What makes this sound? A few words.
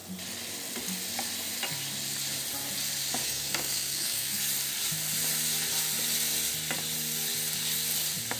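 frying food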